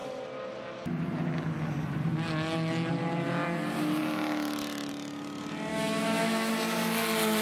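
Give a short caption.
Several race car engines in a pack passing at speed, their pitch repeatedly rising under acceleration and dropping with gear changes and braking, overlapping one another.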